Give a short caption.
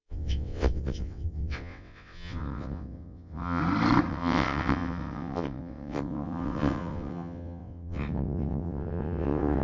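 A Bentley's V8 revved hard through its twin exhaust tailpipes, its pitch sweeping up and falling back several times.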